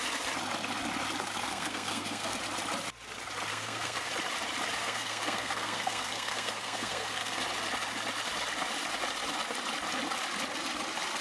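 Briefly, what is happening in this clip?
Water gushing up from a ground-level pipe outlet and splashing, a steady rush, while chunks of goat meat are rinsed by hand in the flow.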